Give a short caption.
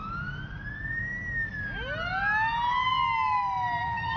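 Fire engine siren wailing up and down.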